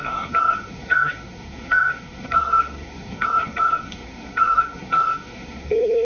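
A cordless phone's keypad dialing a number in touch tones: about eleven short beeps, irregularly spaced. About five and a half seconds in, a long steady tone comes on the line.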